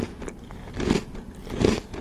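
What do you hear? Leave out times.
Close-miked crunching and chewing of crisp food.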